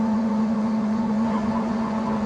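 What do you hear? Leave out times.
Plus Mill S5 dental milling machine's spindle running as a small bur cuts a zirconia disc: a steady hum of constant pitch with a fluttering whir above it.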